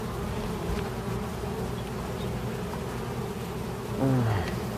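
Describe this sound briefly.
Honeybees buzzing steadily around a wooden hive.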